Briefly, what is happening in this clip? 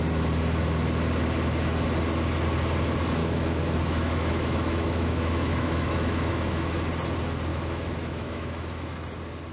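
Small Cessna's four-cylinder piston engine and propeller running steadily, heard inside the cabin.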